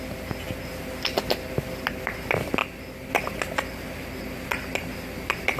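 A scattered run of about fifteen short, sharp clicks at irregular spacing, some in quick pairs, over a faint steady hiss.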